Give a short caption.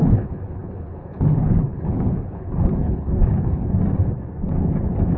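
Heavy wind rumble buffeting the microphone in a light aircraft's cockpit as it comes down onto a grass field, in irregular loud surges, with the rumble and jolts of the airframe over the ground.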